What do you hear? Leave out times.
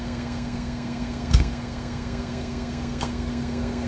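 A steady machine hum, like a fan or cooling unit running, holds one constant tone. Over it come a few faint clicks and knocks from knife and hand work on a plastic cutting board.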